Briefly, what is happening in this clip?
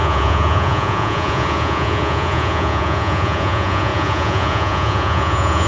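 Diesel-electric locomotives of a long freight train growling loudly as they haul it at a crawl, one of the units having failed.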